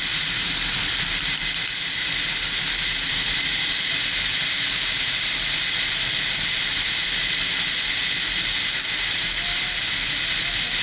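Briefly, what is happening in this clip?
Yamaha YZF-R6 inline-four motorcycle being ridden at a steady pace, its engine running under heavy, steady wind rush on a bike-mounted GoPro's microphone.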